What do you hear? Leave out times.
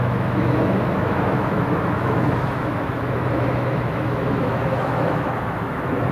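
Airbus A320 on the ground with its jet engines running at idle, a steady rushing noise heard across the airfield.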